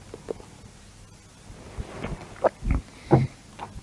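A man drinking beer from a pint glass: mostly near silence, with three faint short sipping and swallowing sounds close together a little under three seconds in.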